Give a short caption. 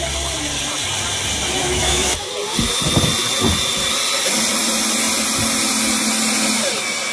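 Cordless drill-driver driving screws into pallet-wood boards.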